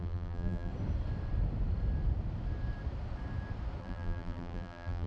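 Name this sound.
reversing alarm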